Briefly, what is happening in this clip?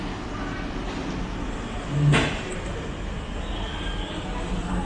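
Steady low machinery rumble inside a ferry's passenger deck.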